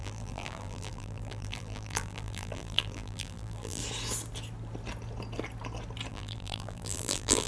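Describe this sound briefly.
Close-up eating: biting into and chewing crispy fried dumplings in sweet-and-sour sauce, with crunching and wet chewing in short irregular bursts over a steady low hum.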